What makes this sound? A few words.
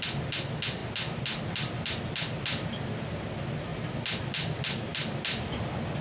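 stove igniter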